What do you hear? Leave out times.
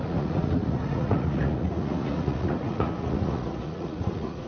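Saddle-tank steam locomotive working a train of coaches, its exhaust beating as it approaches.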